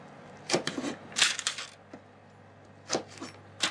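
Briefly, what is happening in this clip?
Kitchen knife tapping on a plastic cutting board as shishito peppers are trimmed and cut.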